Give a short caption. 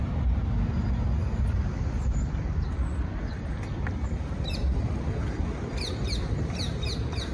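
Outdoor ambience: a low, uneven rumbling noise.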